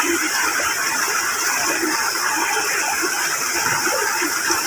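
Shallow stream running steadily over rocks.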